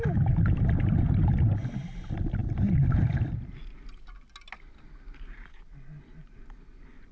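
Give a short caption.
Scuba diver breathing underwater.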